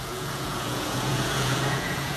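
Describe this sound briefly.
Trolleybus passing close by.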